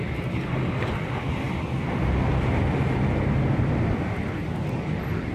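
Winter storm wind blowing, a steady rushing noise with a low rumble underneath, partly wind buffeting the microphone.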